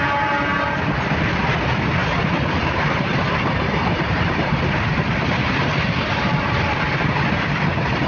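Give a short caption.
Goods train of covered wagons passing at speed.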